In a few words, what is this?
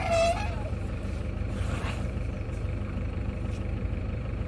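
elephant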